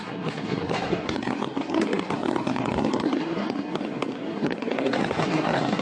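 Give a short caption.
Aerial fireworks display: a dense, rapid run of bangs and pops from bursting shells over a continuous crackle, with a few short lulls.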